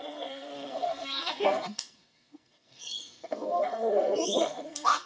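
Small dog squealing in protest at having her nails clipped, a dramatic carry-on rather than a sign of pain: two long, wavering squeals of about two seconds each, each ending in a sharp click.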